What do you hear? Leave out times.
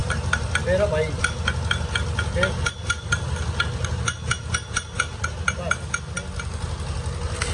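A steady low machine hum.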